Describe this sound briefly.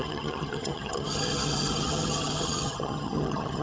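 Scuba diver breathing through a regulator underwater.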